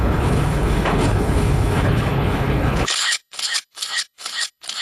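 Steady outdoor wind noise on the microphone with a faint click about half a second in. Then, about two and a half seconds in, it cuts to silence and a rapid run of camera-shutter clicks begins, about two and a half a second with silence between, like a burst of photos being taken.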